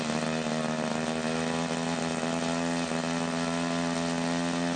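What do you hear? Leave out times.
Radio-control model airplane's small engine running with its propeller turning, its note shifting several times as the throttle is worked.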